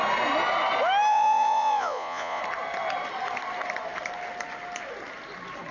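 Theatre audience cheering and applauding, with a loud high whoop close by about a second in and a long held shout after it.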